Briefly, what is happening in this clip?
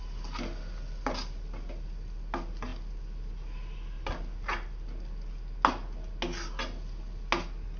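Metal spoon stirring ground tomato paste into onion masala in a nonstick kadai.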